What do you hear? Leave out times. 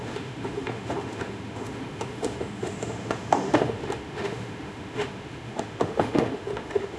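Small scattered clicks and scrapes of plastic and metal as a brass contact is fitted back into the contact base of an electric shower head.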